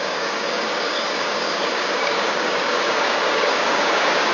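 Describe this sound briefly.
KiHa 66/67 diesel railcar train approaching and crossing a viaduct.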